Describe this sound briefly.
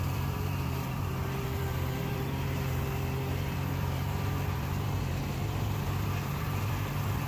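Snowmobile engine running steadily while riding over snow, heard from the rider's seat: a constant low drone with a higher whine that wavers slightly in pitch, easing off briefly a couple of times.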